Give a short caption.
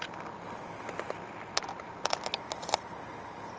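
Scattered light clicks and crackles over a steady faint hiss and thin hum.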